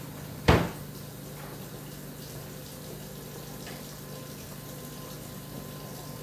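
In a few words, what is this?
countertop knock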